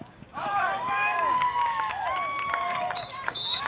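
Several young men shouting and hollering over one another, their voices rising and falling and overlapping, with a brief high steady tone near the end.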